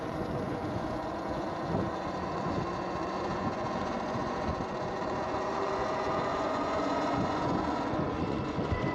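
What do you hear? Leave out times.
Talaria Sting TL4000 electric motorbike riding along a road: its motor whines in several tones that drift up and down with speed, under steady wind and tyre noise.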